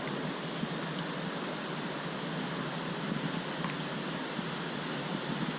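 Steady rushing of a flood-swollen stream over rocks, an even hiss of water with a few faint clicks partway through.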